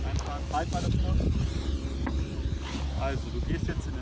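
Brief, indistinct speech from people on a running track, with a steady low wind rumble on the microphone and a single sharp click a little past the middle.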